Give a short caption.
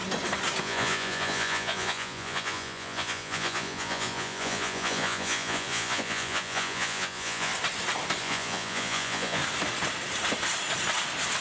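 CSX local freight train rolling past, the last tank cars and a Conrail caboose going by.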